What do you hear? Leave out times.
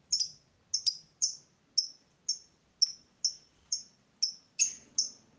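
Fischer's lovebird calling.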